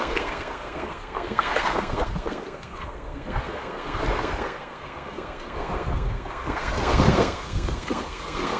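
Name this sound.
ocean waves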